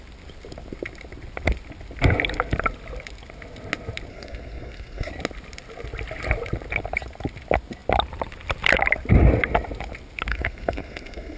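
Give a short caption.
Underwater sound picked up by a spearfisher's camera.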